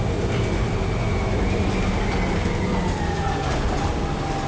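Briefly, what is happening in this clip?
Van Hool A330 city bus driving, heard from inside the passenger cabin: its MAN D0826 diesel and Voith automatic gearbox run steadily with a whine. The whine slowly falls.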